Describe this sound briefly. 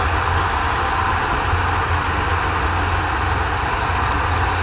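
Heavy earthmoving machines running steadily with a low engine rumble.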